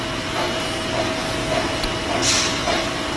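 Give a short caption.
A vehicle running.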